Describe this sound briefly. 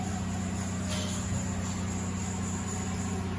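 Haas VF-6 vertical machining center running, a steady hum with a low tone and its octave as the table traverses.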